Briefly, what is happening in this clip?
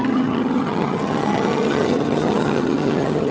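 Several winged sprint car engines racing together on a dirt oval, their pitches overlapping and rising and falling again and again as the cars accelerate and back off.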